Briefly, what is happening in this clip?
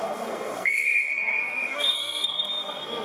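Wrestling referee's whistle.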